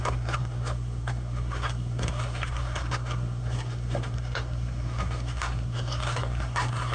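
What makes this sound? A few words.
paper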